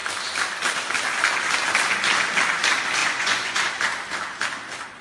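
Audience applauding, many hands clapping together, swelling and then dying away near the end.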